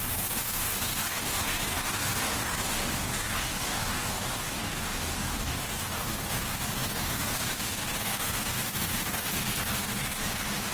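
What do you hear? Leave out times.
Steady rain hiss mixed with traffic noise on a wet city street.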